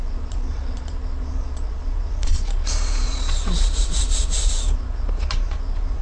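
Computer keyboard typing: one sharp, loud click about two seconds in, then a quick run of keystrokes lasting about two seconds. A steady low electrical hum runs underneath.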